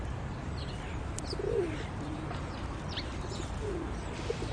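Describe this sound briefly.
Background bird ambience.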